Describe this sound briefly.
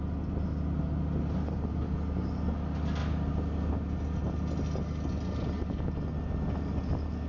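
Fishing vessel's engine and deck machinery running with a loud, steady low drone and a pulsing hum, with a few brief sharp ticks.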